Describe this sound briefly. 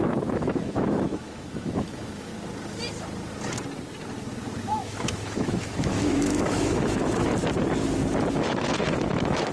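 Outboard motor of a boat following a rowing eight.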